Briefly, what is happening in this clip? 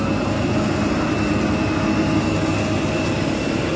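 Dynapac SD2500WS asphalt paver running steadily while laying asphalt, its diesel engine a constant loud drone with a steady high-pitched whine over it.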